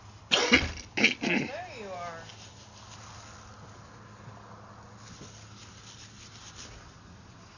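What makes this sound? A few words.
cough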